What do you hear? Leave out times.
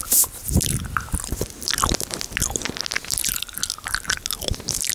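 Wet mouth sounds made right against a microphone, ear-eating style: irregular lip smacks, tongue clicks and wet sucking sounds.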